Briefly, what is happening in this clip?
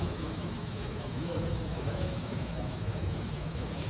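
Steady high-pitched buzzing of an insect chorus, unbroken throughout.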